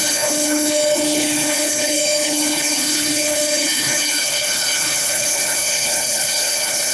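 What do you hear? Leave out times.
CNC router spindle running at high speed with a steady whine and overtones while the bit bores lock holes into a wooden door panel.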